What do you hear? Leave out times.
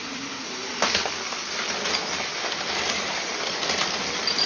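Motorized Lego-brick model of the RRX Rhein-Ruhr-Express train running on plastic Lego track: a continuous rattle of motor and wheels, with a few sharp clicks. The sound changes abruptly several times between edited takes.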